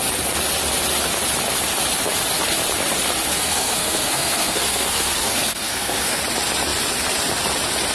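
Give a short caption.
Floodwater pouring from a culvert pipe and rushing over rocks down a wooded hillside channel: a steady rush of water.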